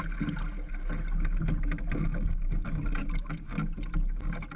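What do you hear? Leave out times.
Water lapping and slapping against the hull of a small Naples Sabot sailing dinghy moving in light air, with many small irregular knocks over a steady low rumble.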